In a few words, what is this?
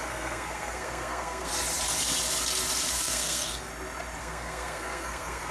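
water tap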